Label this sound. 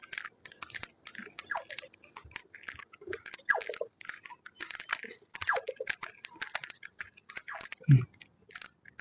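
clicking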